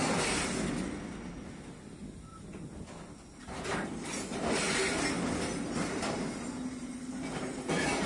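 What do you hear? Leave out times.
Freight train of railway tank cars rolling past close by, steel wheels running on the rails. The noise swells and fades in three waves as the cars go by.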